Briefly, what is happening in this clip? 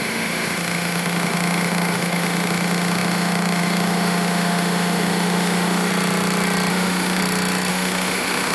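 Wilesco D455 model steam engine getting up to speed on its first steam.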